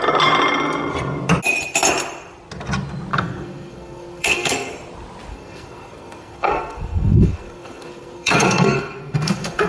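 Mugs and dishes clinking and knocking against each other as they are lifted out of a dishwasher rack and put away: a run of separate clinks, with a dull thump about seven seconds in.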